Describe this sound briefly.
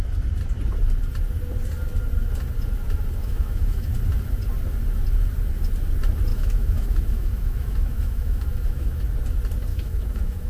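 Steady rumble of city street traffic.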